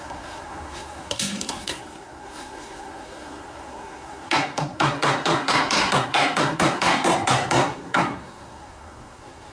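Hammer striking steel on a Ford 800 tractor's front-axle steering linkage: a quick run of about sixteen ringing metal-on-metal blows, about four to five a second, starting about four and a half seconds in and lasting about three and a half seconds, knocking back into line a part that had gone in crooked. A few light tool clicks come earlier.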